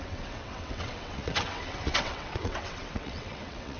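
Show-jumping horse's hoofbeats on soft arena sand at a canter, faint, with a few sharper hoof strikes around the middle.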